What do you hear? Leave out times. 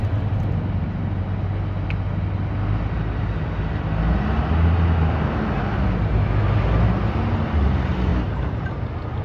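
Tata 2518 tipper truck's diesel engine running steadily at raised revs while the body is tipped up to unload.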